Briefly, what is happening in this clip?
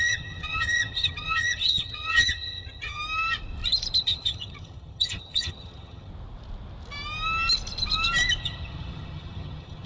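Bald eagle calling: quick runs of high, piping chattering notes.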